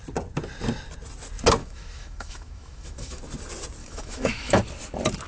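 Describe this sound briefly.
Plastic wheel-well liner being pried loose with a screwdriver and pulled back by hand: scattered clicks and knocks of flexing, snapping plastic.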